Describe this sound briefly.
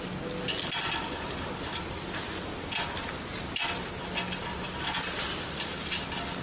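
Scattered sharp clicks and taps of small metal toy parts being handled and fitted.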